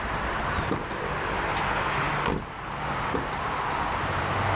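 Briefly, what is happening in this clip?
Supercharged 6.2-litre LS3 V8 of a 2010 Camaro SS, just remote-started and idling steadily through its stainless steel dual exhaust.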